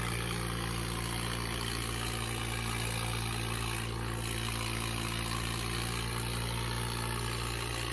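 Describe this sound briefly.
Diesel tractor engines running flat out and lugging under heavy load as the tractors pull against each other. The result is a loud, steady drone that holds one pitch.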